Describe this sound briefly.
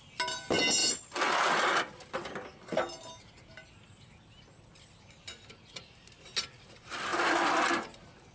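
A long steel pry bar clinking, knocking and scraping against a semi truck's wheel hub as the old leaking hub seal is levered out of its bore: irregular metal knocks.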